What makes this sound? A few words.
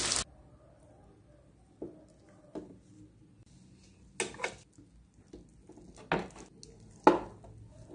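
food preparation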